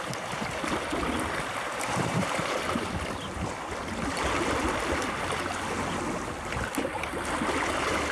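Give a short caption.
Outdoor wind and water noise.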